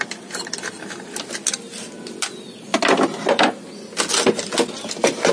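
Clicking and clacking of a screwdriver and hard plastic washing-machine timer parts being handled. There are scattered clicks throughout and denser, louder clusters of clacks in the second half.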